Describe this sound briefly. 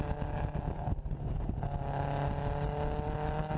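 Datsun Fairlady roadster's four-cylinder engine pulling hard, its note climbing in long pulls broken by brief dips, with wind rushing past the open car.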